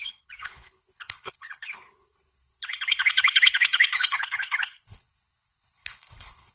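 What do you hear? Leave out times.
Yellow-vented bulbul singing in bubbly, chattering phrases, in several bouts with pauses between them.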